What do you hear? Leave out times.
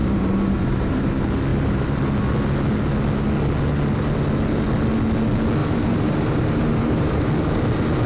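Aprilia RS 457 parallel-twin engine running at high revs in sixth gear on a top-speed run, under heavy wind rush.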